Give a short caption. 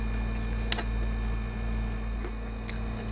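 A person chewing food close to the microphone, mainly a mouthful of instant noodles, with scattered short wet mouth clicks and small crunches. A steady low hum runs underneath.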